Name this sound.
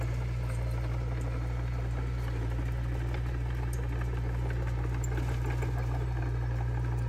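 bulldozer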